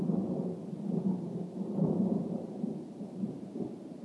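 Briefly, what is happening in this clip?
Thunder rumbling from a nearby storm.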